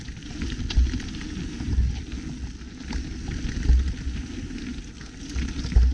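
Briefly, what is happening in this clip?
Mountain bike rolling fast down a dirt and gravel trail: tyre noise and bike rattle under a low wind rumble on the microphone, broken by frequent sharp knocks as the bike hits bumps and rocks.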